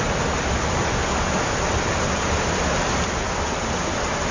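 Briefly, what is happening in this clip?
Floodwater of a swollen river pouring over a concrete weir and churning below it.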